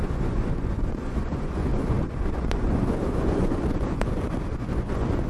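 Wind rushing over the microphone of a motorcycle riding at speed on a highway, a steady loud noise mixed with road and engine noise. A few brief faint clicks come through the middle of it.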